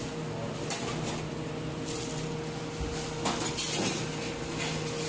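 Ceramic plates and serving spoons clinking and clattering as dishes are lifted from stacks and filled, in scattered knocks with a small cluster a little past the middle. A steady low hum runs underneath.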